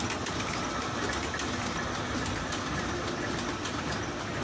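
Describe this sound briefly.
Aster Astronic 150 thread book-sewing machine (gang stitcher) running, a steady mechanical clatter of many rapid small clicks.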